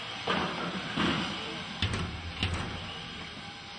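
Combat robots knocking into each other: two sharp knocks a little over half a second apart about halfway through, the first followed by a brief low rumble, over a steady background din.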